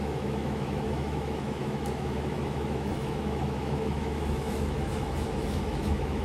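A steady low mechanical hum with several fixed low tones under an even hiss, with a few faint brushing sounds.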